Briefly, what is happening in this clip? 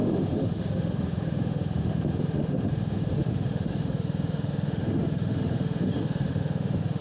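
Hero Glamour 125 motorcycle's single-cylinder four-stroke engine running steadily as the bike is ridden along at an even pace.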